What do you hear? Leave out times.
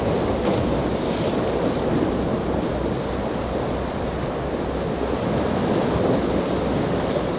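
Steady rushing of breaking waves and churning surf, with wind buffeting the microphone, as a large motor yacht plows through rough inlet water.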